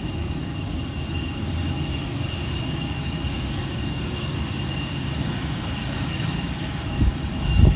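A jet airliner running on the airport apron: a steady low rumble under a thin, steady high whine. A few louder low gusts come near the end.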